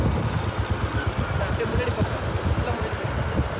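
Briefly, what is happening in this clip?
Motorcycle engine running while riding on an open road, heavily covered by wind buffeting on the microphone.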